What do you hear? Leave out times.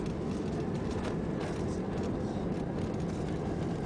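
Inside the cabin of an airliner on its landing roll: a loud, steady rumble of jet engines and wheels on the runway.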